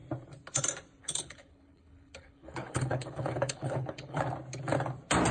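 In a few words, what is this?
washing machine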